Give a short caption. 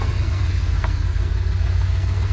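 Four-wheel-drive vehicle's engine running steadily as it crawls a rough trail.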